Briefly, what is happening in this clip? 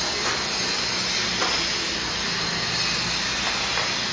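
Steady low hiss of background noise.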